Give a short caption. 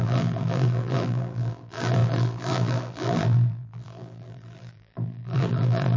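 Hand rasp filing the wooden end of a snooker table cushion rail in quick, even back-and-forth strokes, tidying its shape.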